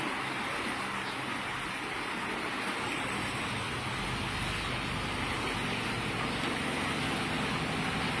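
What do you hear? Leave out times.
Masses of farmed fish thrashing at the pond surface in a feeding frenzy as feed is thrown to them: a steady, dense splashing and churning of water.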